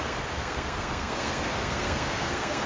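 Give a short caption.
Steady rushing noise of wind and small waves breaking on a bay shore.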